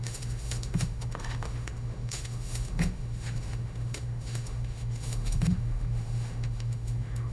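Baseball trading cards being handled: scattered light clicks, taps and slides of cards against each other and the desk, with two louder taps about two and a half and five and a half seconds in, over a steady low electrical hum.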